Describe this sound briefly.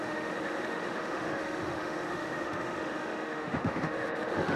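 Radio-controlled 6x6 model truck (a 1/12 scale DUKW on a King Kong CA30 chassis) driving, its motor and drivetrain giving a steady hum with a few held tones.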